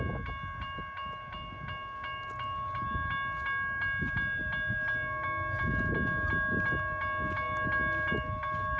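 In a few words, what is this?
crossing bell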